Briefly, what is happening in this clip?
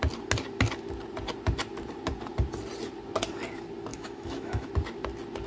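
A spreader scraping and smearing two-part Fusor 108B panel adhesive back and forth on a mixing board, mixing it: irregular scrapes and light clicks as the blade drags and lifts. A steady low hum runs underneath.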